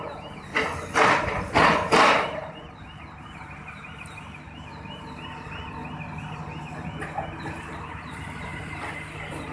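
A diesel engine running steadily under a fast repeating warbling warning alarm on the crane or piling machinery, chirping about four times a second. About half a second in come three or four loud rushing blasts of noise.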